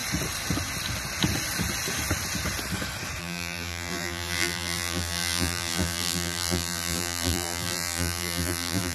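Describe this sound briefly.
A pot of hilsa curry cooking over the stove: a steady hiss with many irregular soft pops and crackles.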